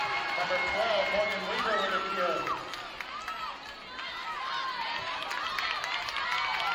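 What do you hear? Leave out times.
Gym sound of a volleyball rally: the ball being struck and sneakers squeaking on the hardwood court, with players and spectators shouting throughout.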